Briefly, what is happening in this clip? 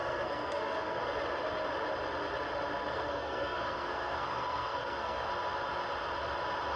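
MTH O-gauge R33 subway model train easing to a stop and standing, giving off a steady hum and rumble with a faint steady whine.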